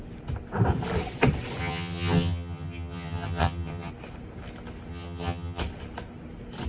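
Kitchen knife cutting through a large, dense head of cabbage on a plastic cutting board: crisp crunches of the leaves and sharp knocks of the blade on the board, with a hissing rush lasting about a second and a half about half a second in.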